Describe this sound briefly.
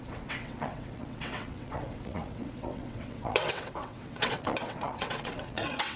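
A silicone whisk and a table knife stirring and scraping softened cream cheese and melting butter in a metal pot, with irregular clicks and scrapes of the utensils against the pot and each other, over a low sizzle of the melting butter.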